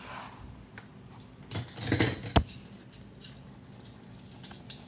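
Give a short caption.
Handling noise as a phone camera is moved over a wooden table and a paperback picture book's page is turned: light scuffs and rustles.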